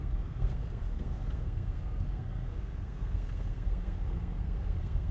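Steady low rumble of a Lada Kalina wagon driving slowly in first gear: engine and road noise heard from inside the cabin.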